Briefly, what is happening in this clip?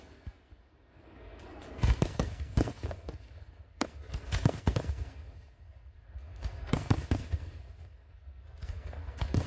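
Daytime aerial fireworks shells bursting overhead.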